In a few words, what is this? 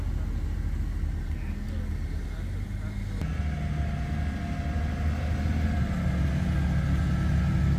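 car engine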